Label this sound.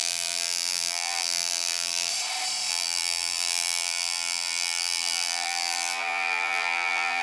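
cut-off saw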